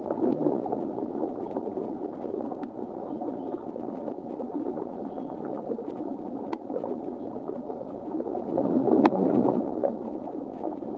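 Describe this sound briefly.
Underwater drone's electric thrusters whirring steadily, swelling louder several times as they speed up to manoeuvre.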